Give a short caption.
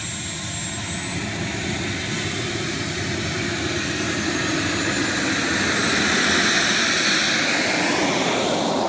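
Small jet turbine of a radio-controlled Lockheed F-104 Starfighter scale model running while it taxies, with a high whine that rises and falls as the throttle changes.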